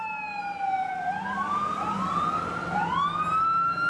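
Police car siren wailing: a long tone sliding down, then rising again from about a second in, with other rising sweeps overlapping it until about three seconds in, over a low hum.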